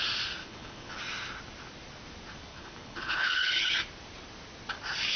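Felt-tip marker squeaking across paper in a few short strokes as a leaf outline is drawn, the longest and loudest stroke about three seconds in.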